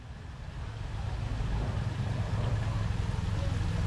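Steady rushing of water, as from the cafe's waterfall, fading in over the first second or so and then holding, heavy in the low end.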